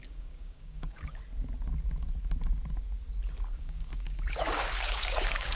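Shallow pond water lapping and trickling quietly as hands grope along the bottom, then a burst of splashing near the end as the hands lunge and grab a crucian carp.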